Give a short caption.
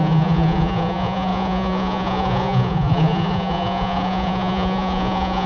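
Porsche GT3 race car's flat-six engine heard from inside the car at racing speed.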